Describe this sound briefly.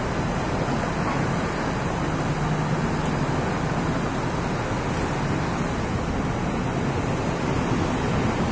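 Steady rushing noise of wind buffeting the microphone.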